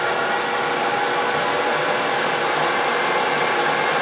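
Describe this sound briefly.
Ninja Foodi Pro air fryer oven running in air fry mode while preheating to 450°F: a steady whir of its convection fan with a hum of several constant tones, growing slightly louder.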